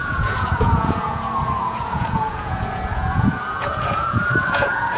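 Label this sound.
siren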